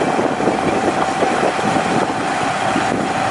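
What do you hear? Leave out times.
2009 Sterling L9500 dump truck with its International DT466 diesel running. A steady whine sits over clattering noise throughout.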